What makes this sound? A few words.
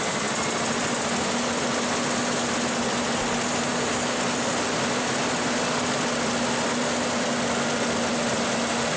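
car engine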